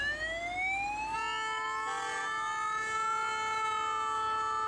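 Siren of a race escort vehicle winding up in a slow rising wail, then wavering up and down, while a vehicle horn sounds a long steady blast over it that stops shortly before the end.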